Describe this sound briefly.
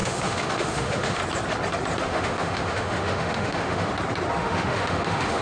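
Miniature steam train pulling away and rolling past.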